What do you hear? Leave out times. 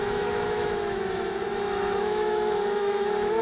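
Quadcopter's Sunnysky 2204 2100kv brushless motors and propellers whining in flight, heard from the onboard camera.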